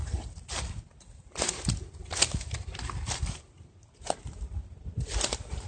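Footsteps through dry leaf litter, crunching and rustling at an uneven pace, with two brief pauses in the walking.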